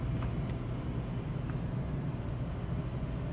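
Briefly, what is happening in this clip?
Buick 3.8-litre V6 of a 1987 LeSabre running under way with its hood removed, heard from inside the cabin.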